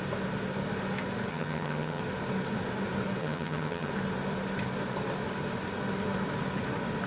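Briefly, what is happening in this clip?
Pot of tteokbokki simmering on the stove under a steady hum and hiss, with a few sharp clicks as a wooden spoon touches the pot.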